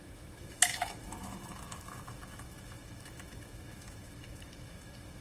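A single sharp click about a second in, then a faint pouring sound as thick blended fruit juice runs from a glass blender jug into a drinking glass.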